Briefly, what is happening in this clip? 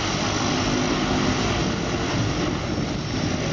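Twin Otter's two PT6A turboprop engines and propellers running in a steady drone as the floatplane taxis on the water.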